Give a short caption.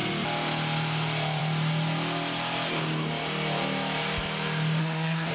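Electric jigsaw running and cutting a circular hole through a thick acacia (kikar) wood board, its motor hum steady with its pitch shifting slightly as the blade works round the curve.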